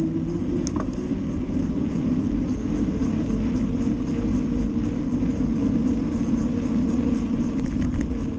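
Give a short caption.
Engine of a small motor vehicle being ridden, its note rising as it pulls away, holding steady while cruising.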